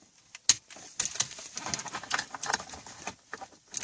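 Plastic clicks and rustling from the Audi Q7's MMI center-console trim panel being handled, its connectors plugged back in and the panel pressed into place. There is one sharp click under a second in, then a busy run of small clicks and scraping.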